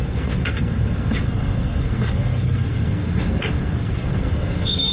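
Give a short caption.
Steel tyre lever clicking and scraping against a steel wheel rim as a car tyre's bead is levered off on a tyre-changing machine, over a steady low rumble.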